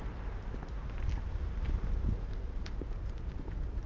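Outdoor street ambience: a steady low rumble of wind on the microphone and traffic, with a few faint ticks from the handheld camera being moved.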